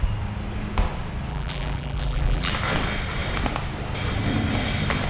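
Scattered light taps, clicks and low knocks, footsteps and handling on a concrete floor, over a steady low hum.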